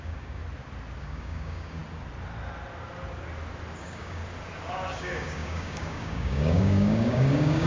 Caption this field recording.
Late at night, some vehicles are running up and down the parking garage, revving their engines. Zoom H5 with default X/Y capsule.